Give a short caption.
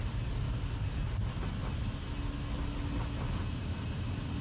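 Airbus A320 on its takeoff roll, heard from inside the cockpit: a steady, loud low rumble from the engines at takeoff thrust and the wheels on the runway, with a few faint thumps.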